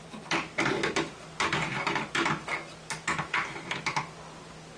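3D-printed PLA multiple-gearing mechanism turned by its hand crank: irregular light plastic clicks and clacks from the rollers and gear teeth, plastic on plastic, stopping about four seconds in.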